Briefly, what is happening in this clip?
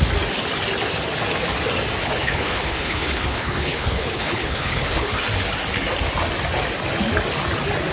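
Water from a stacked-stone waterfall feature spilling steadily into a swimming pool.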